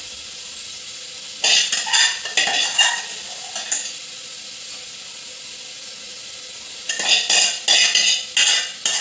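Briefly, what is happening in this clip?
A metal spoon scraping and stirring in a small steel pan of tempering (tadka) heating over a gas flame, over a steady low sizzle. Two runs of quick scraping strokes.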